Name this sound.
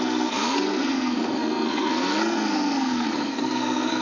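car engine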